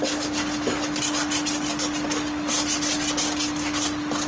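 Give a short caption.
A hand rubbing and scrubbing the louvred plastic side grille of an evaporative air cooler, giving bursts of scratchy rubbing strokes. A steady low hum runs underneath.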